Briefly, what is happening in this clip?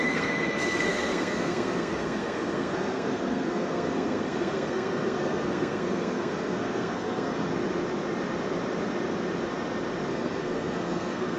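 NJ Transit commuter train cars rolling past along a covered station platform: a steady rumble of wheels on rails.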